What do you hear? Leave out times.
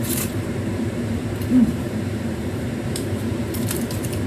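Mouth sounds of eating a soft tuna-filled bread roll.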